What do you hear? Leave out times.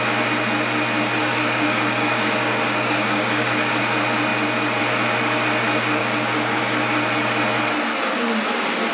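Metal lathe switched on and running at steady speed: an even motor hum with a steady whine from the drive.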